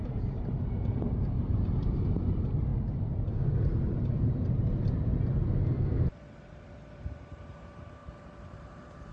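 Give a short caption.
Raw field sound under wildfire footage: a loud, steady low rumble with a few sharp crackles.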